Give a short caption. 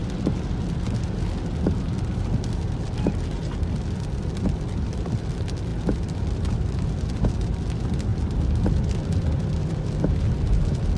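Inside a moving car in rain: a steady low rumble of the car on wet road, with raindrops tapping on the windshield and roof at irregular moments.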